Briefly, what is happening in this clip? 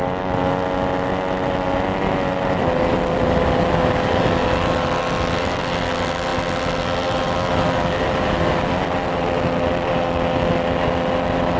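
Onboard sound of a Ducati 995 superbike's V-twin engine running hard at a steady high pitch.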